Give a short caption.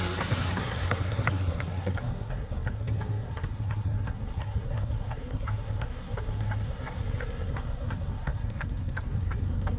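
Mercedes-Benz Arocs 1840 truck's straight-six diesel engine idling steadily.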